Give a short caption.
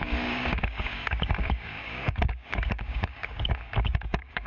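Dirt bike engine running under load around a motocross track, its pitch rising and falling as the throttle opens and closes. Heavy wind buffeting on the camera's microphone drowns much of it.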